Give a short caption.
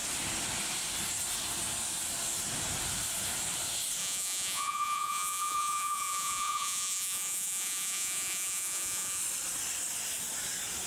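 Narrow-gauge steam locomotive letting off a steady loud hiss of steam.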